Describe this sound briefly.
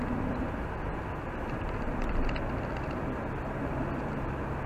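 Car driving on a wet, slushy road, heard from inside the cabin: steady engine hum and tyre noise.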